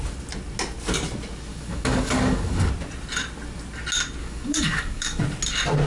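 A utensil stirring and clinking against a small ceramic bowl: a run of light irregular clinks, with a louder knock about two seconds in.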